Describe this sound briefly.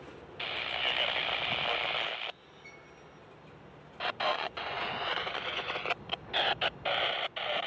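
Railroad radio transmission heard over a scanner, with a thin, narrow-band sound.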